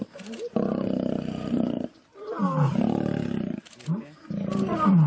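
Male lions roaring and snarling in a fight over a downed rival, in several loud bouts about a second long, the pitch sliding up and down, with short pauses between them.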